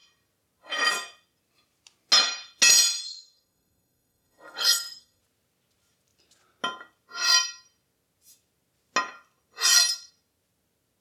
Sound effects > Other
Sword and Blade Sounds
Various swords scraping, clashing, clanging, falling.
clang, clatter, dagger, fall, knife, metal, scrape, steel, sword